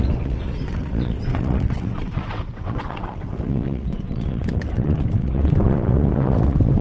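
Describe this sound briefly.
Mountain bike descending a dirt singletrack: tyres rolling over dirt and dry leaves, with clicks and rattles from the Trek Slash's frame and drivetrain, and wind buffeting the microphone.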